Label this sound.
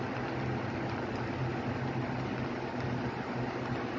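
cooking pan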